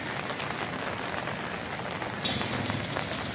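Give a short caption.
Steady rain falling on the streets and rooftops, a constant hiss with many small drop ticks.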